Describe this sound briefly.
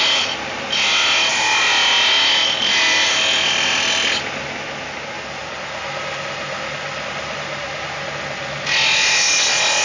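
Axminster bench disc sander running with a steady motor hum.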